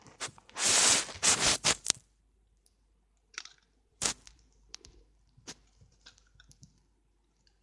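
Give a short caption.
Handling noise from toy sonic screwdrivers.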